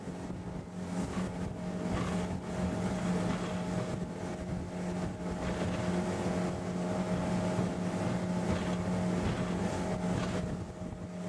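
Motorboat running at speed: a steady engine drone over the rush of water churning in the wake.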